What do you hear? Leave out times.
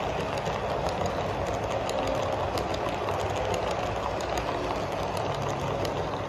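HO-scale model passenger train running past on the track.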